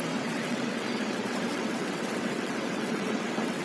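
Steady background noise, an even hiss with no distinct events and no speech.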